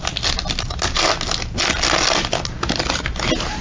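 Foil trading-card pack wrapper being torn open and crinkled in the hands, a faint run of irregular crackles that is busiest in the middle.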